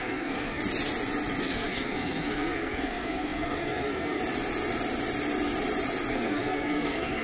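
Steady hiss, with a few short rustles about a half to two seconds in.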